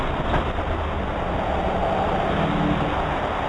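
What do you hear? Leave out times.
Running noise inside a city bus under way, picked up by its onboard camera: steady engine and road noise.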